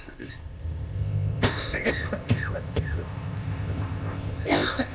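Bee smoker's bellows pumped to puff out smoke: two bunches of short huffing bursts of air about three seconds apart, over a steady low hum.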